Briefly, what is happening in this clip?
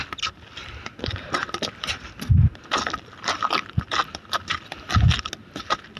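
Footsteps crunching on a loose, stony dirt path: irregular crunches and small stone clicks.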